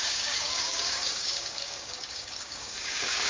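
Fish frying in hot oil in a wok, a steady sizzling hiss that swells much louder about two and a half seconds in as the fish is worked with a spatula.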